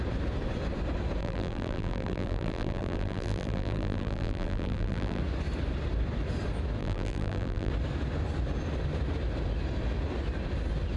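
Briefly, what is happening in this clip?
Freight cars of a long mixed train rolling steadily past over a bridge: a constant heavy rumble of steel wheels on rail, with a few sharper clicks now and then.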